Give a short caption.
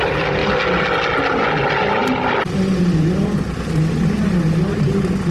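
Douglas A-1 Skyraider's big radial engine and propeller droning loudly in a low pass, the pitch wavering up and down.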